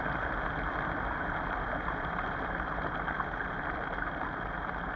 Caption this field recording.
hidrophones recording of the underwater pipe found in the little river